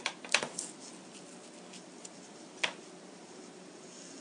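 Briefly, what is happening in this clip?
Disposable plastic glove crinkling and rustling while a hand pinches and sprinkles salt.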